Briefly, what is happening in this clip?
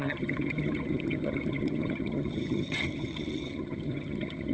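Scuba diver breathing through a regulator, heard muffled through a dive housing.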